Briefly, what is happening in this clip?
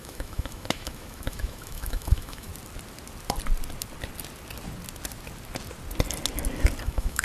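Bonfire crackling: a steady stream of small irregular crackles with a few louder pops and snaps scattered through.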